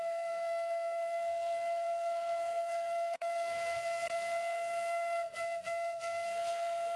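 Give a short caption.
Narrow-gauge steam locomotive's whistle: a few short toots.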